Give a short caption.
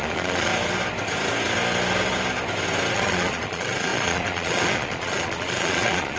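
Electric drill spinning the 50cc two-stroke engine of a Junak 806 scooter over by a 14 mm nut, used in place of a starter battery with too little power.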